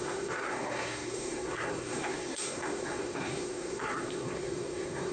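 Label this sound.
spatula on pan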